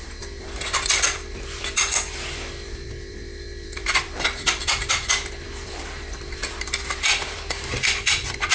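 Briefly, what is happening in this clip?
Metal clicking and clacking in irregular clusters from an old rim lock being handled and worked by hand, its key and bolt parts rattling.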